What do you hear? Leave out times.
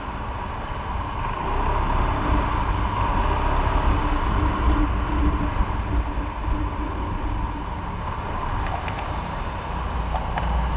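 Motorcycle running at low speed in slow city traffic: a steady engine hum mixed with road and traffic noise that swells and eases gently.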